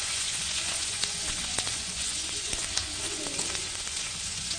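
Sliced bitter gourd (karela) sizzling in hot oil in a wok while a spatula stirs it, with a steady hiss and occasional sharp clicks of the spatula against the pan.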